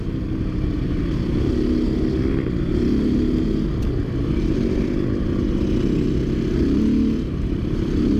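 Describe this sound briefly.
Dirt bike engine running hard on a trail ride.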